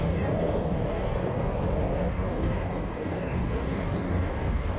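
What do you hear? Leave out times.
Steady road traffic noise: a continuous low rumble of vehicle engines and tyres.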